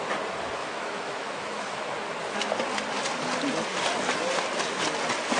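Shallow stream rushing steadily; about two and a half seconds in, rapid irregular splashing starts as a swimmer thrashes arms and legs through the shallow water.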